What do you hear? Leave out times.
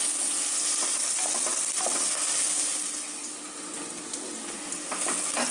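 Sliced onions sizzling in hot oil with mustard seeds and green chillies, stirred with a spatula that scrapes against the pot now and then.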